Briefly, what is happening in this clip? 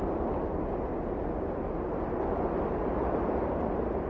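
Wind blowing across the microphone: a steady, low rushing noise with no other distinct sound.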